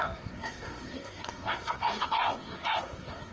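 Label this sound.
shouting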